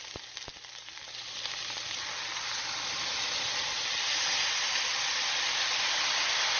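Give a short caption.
Fried rice sizzling in a hot steel wok while a metal wok spatula scrapes and taps against the pan as it is stir-fried.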